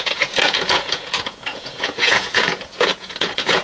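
Clear plastic marker pack and markers clicking and rattling as one marker is worked out of the pack by hand, a run of irregular sharp clicks and rustles.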